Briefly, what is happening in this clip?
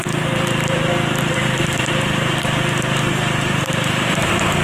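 Vehicle driving in heavy rain, heard from inside: steady engine and tyre noise on the wet road with a constant crackle of raindrops hitting the glass and body.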